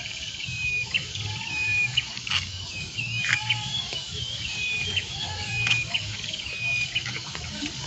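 Short, high chirping animal calls repeating about once a second, some with a quick rattle, over a faint low hum.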